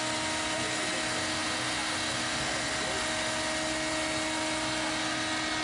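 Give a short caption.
Electric air blower running steadily: a loud, even whirring with several constant tones.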